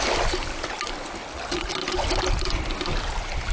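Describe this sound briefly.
River water lapping and trickling.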